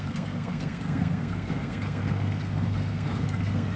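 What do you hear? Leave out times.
Water trickling and pouring steadily into a shallow crab-fattening tub, over a steady low hum.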